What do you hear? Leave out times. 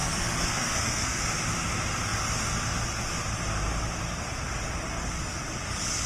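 Elgin Pelican mechanical street sweeper running steadily, its engine hum under the continuous hiss of its brooms brushing the pavement. It grows gradually fainter as the sweeper moves off down the street.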